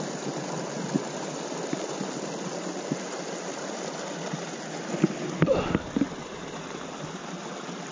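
Steady rush of flowing creek water, with a brief cluster of knocks and thuds about five and a half seconds in.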